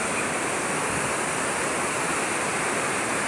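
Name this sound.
river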